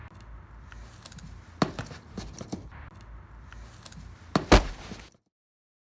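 Scattered knocks and clicks over a low rumble, the loudest a sharp knock about four and a half seconds in; the sound then cuts off abruptly.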